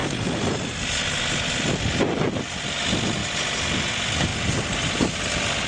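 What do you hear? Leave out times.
John Deere 3520 compact tractor's three-cylinder diesel engine running steadily as the tractor drives and digs with its front loader.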